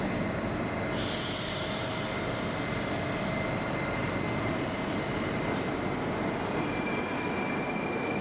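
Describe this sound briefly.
Moscow 'Moskva' 81-765 metro train pulling out of the station and running away into the tunnel.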